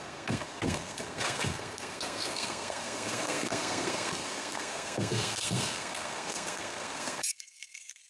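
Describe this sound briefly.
Large boards being handled and slid into place on a timber floor frame: scraping and rubbing with irregular knocks.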